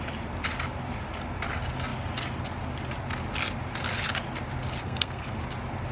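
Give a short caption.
Scissors snipping through a sheet of paper: a long run of short, irregular cuts as a shape is cut out along its outline.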